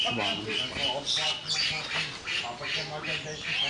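Parrots squawking and chattering in a rapid series of short, harsh calls.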